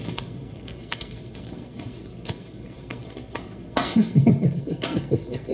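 UNO playing cards being handled: soft scattered clicks and taps of cards against each other and on the plastic-covered table as hands are picked up and sorted. About three and a half seconds in, a person's voice murmurs briefly.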